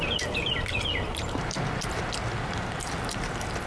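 Eating sounds: chewing with small wet mouth clicks while rice is eaten by hand. A bird chirps a quick run of short high notes in about the first second, over a steady low outdoor background.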